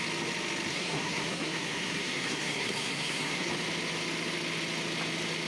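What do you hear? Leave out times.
Diesel engine of a Mahindra EarthMaster SX90 backhoe loader running steadily at close range while its backhoe arm works, with a steady higher whine over the engine note.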